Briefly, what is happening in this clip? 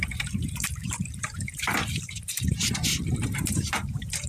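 Water dripping and splashing with scattered sharp clicks, over a steady low rumble.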